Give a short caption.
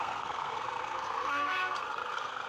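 Sound decoder in a Hornby Class 31 model locomotive playing a diesel engine sound through its small speaker.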